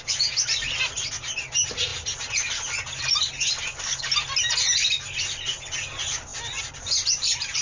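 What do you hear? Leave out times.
Zebra finches chirping: a busy, continuous run of short, high calls.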